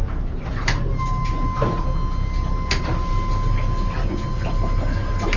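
Yamaha F300 outboard running at slow speed, heard as a steady low rumble inside the boat's enclosed cabin, with a thin steady whine over it and a few sharp clicks and knocks.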